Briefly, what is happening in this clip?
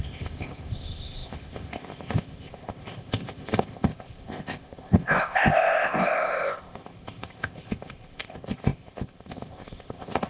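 Scattered light clicks and taps of a screwdriver turning the screw of a car's interior door handle, over a steady high hiss.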